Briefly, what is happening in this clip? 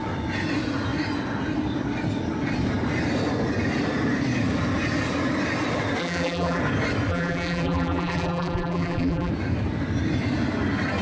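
Double-stack intermodal well cars of a freight train rolling past at speed: a steady rumble of steel wheels on rail, with the clatter of wheels over rail joints and some wheel squeal.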